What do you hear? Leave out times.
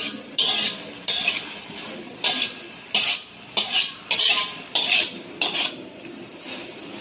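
Slotted metal spatula scraping and clanking against a metal wok as baby kailan is stir-fried, with a light sizzle underneath.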